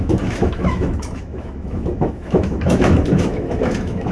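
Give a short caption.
Running sound inside a JR East 485 series 3000 subseries electric train's motor car (MoHa 485-3031): a steady low rumble and hum from the motors and wheels, with clicks from the rail joints. The sound swells and eases as the train goes.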